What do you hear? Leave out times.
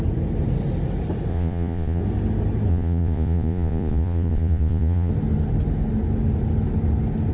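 Steady low rumble of a car's engine and road noise, heard from inside the cabin while driving slowly along a street.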